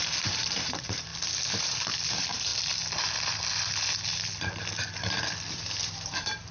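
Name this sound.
handling noise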